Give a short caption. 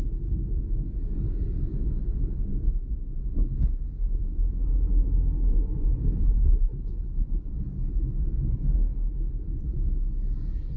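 Cabin noise of a Renault Kwid's 0.8-litre three-cylinder petrol engine and its tyres on a wet road, heard from inside the car: a steady low rumble while driving at low speed.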